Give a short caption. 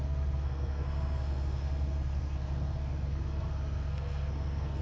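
Diesel engine of a VDL DB300 double-decker bus idling while the bus stands still, heard from inside the passenger saloon: a steady low drone with a faint constant whine above it.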